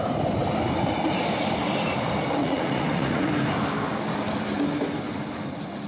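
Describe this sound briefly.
GW Train diesel multiple unit passing close by, its engine and wheels rumbling with a few clacks over the rail joints.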